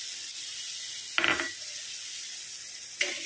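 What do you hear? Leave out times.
Hot oil in a metal kadai sizzling as a whisked yogurt, mustard-paste and salt mixture is poured in.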